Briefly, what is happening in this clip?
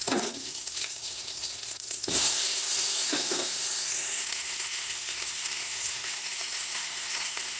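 Hot oil sizzling in a pan as drumstick pieces fry with onions, curry leaves and dried red chillies, broken by a few sharp knocks against the pan.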